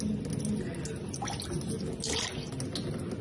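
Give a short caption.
Kitchen faucet running a thin, steady stream of water that splashes over a cat's head and into a stainless steel sink, with small drip-like ticks.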